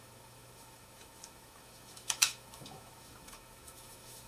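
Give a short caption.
Light clicks and rustles of a head demagnetizer's plastic casing being handled.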